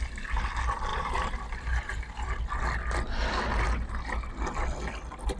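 Water-based insecticide solution poured from a plastic tub into the narrow neck of a 2-litre plastic bottle, a quiet steady trickle of liquid into the bottle that thins near the end.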